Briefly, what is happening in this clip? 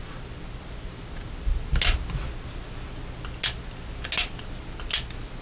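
Replica open-top single-action revolver's action being worked by hand.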